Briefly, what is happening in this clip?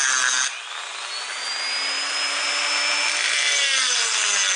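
Dremel Moto-Tool rotary tool with a cutoff wheel running at high speed, its whine shifting pitch a few times.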